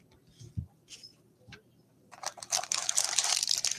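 A few soft knocks, then about two seconds of loud crinkling of the clear plastic wrap around a stack of baseball cards as the stack is pulled from its tin.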